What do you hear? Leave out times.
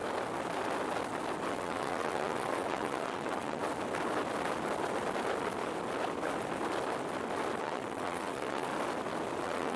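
Steady rush of wind over the microphone mixed with the running noise of an HST InterCity 125 train on the move, heard from outside the coach window.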